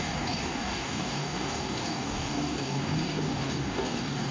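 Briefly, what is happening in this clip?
LMS Black Five 4-6-0 steam locomotives on a double-headed train passing close by, a loud steady running noise.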